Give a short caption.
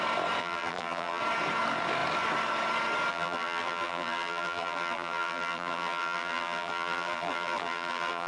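Electric hand mixer beating eggs, sugar and vanilla for a génoise sponge. After a few faint knocks.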